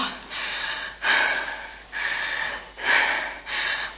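A woman breathing heavily and audibly: about five breaths in and out in a row, with no words, in a tense, upset moment.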